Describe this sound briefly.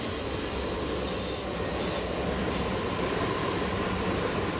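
Pennsylvania Railroad E8 diesel-electric passenger locomotives passing close by, each powered by twin EMD 567 V12 diesel engines. Their engines run under power and the wheels roll over the rails. The passenger cars follow, rolling past in a steady, loud stream of rail noise.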